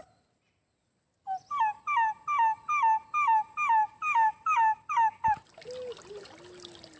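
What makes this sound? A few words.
animal call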